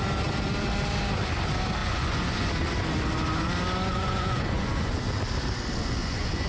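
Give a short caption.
Rotax Max 125cc two-stroke single-cylinder kart engine heard onboard at racing speed, its pitch repeatedly climbing as it accelerates out of corners and falling away when the driver lifts to brake for the next one.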